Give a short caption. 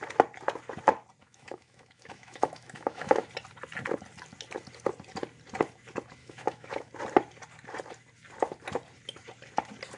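A Shar-Pei and pit bull mix dog eating soft food from a bowl: a steady run of wet smacking, chewing and licking, with its tongue and muzzle working against the bowl. A few sharper, louder clicks stand out.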